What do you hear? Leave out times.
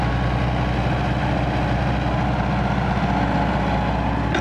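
KOBELCO crawler excavator's diesel engine running steadily as it digs and loads soil into a dump truck.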